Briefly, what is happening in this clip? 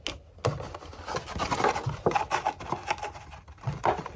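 Cardboard and plastic doll packaging being handled and worked open by hand: irregular scratching, crinkling and tearing, with sharp clicks and taps.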